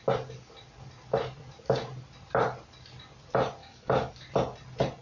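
Kitchen knife slicing through mozzarella and knocking on a wooden cutting board: about eight separate cuts at an uneven pace of roughly two a second.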